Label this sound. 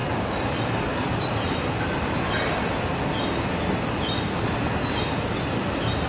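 bird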